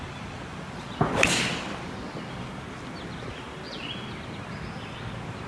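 Golf swing: a quick swoosh of the club on the downswing, then one sharp crack as the clubface strikes the ball about a second in.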